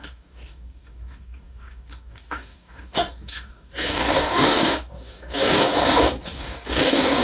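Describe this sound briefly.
A man eating kimchi-jjigae with ramen noodles, with slurping and chewing and light clicks of chopsticks and dishes.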